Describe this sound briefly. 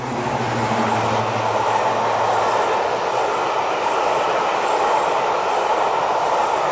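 Diesel-hauled train of passenger coaches running through at speed, a steady rumble of wheels on the rails.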